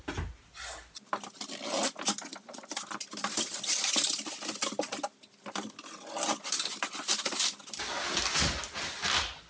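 A cardboard shipping box being opened by hand: a close run of crackles, scrapes and rustles as the tape along the seam gives and the flaps are pulled back, with a few duller knocks of the box at the start and near the end.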